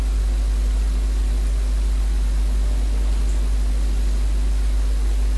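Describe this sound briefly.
Steady, loud low hum with a faint even hiss, unchanging throughout: a constant background drone in the recording, also present under the narrator's voice.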